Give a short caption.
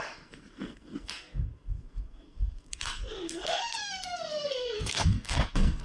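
Fingers picking at the seal of an iPhone 12 Pro Max box.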